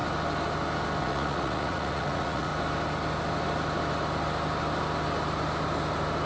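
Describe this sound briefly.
Engine of a railway work vehicle running steadily at an even speed, driving its hydraulic loader crane as it lowers a heavy load.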